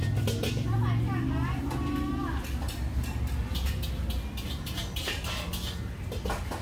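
Metal ladle and wok spatula clanking and scraping against a wok during stir-frying of fried rice, in sharp irregular knocks, over a steady low rumble from the gas burner.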